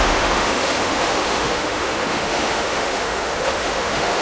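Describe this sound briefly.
Ocean waves and surf.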